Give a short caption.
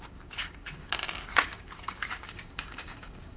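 Small cardboard boxes being opened by hand: scattered light tearing and rustling of thin card with soft clicks.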